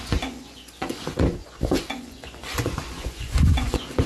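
Metal spoon knocking and scraping against a plastic bowl as flour is worked into a stiff cookie dough, in irregular clacks and dull thuds, loudest about a second in.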